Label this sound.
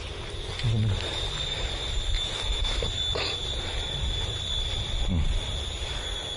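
voice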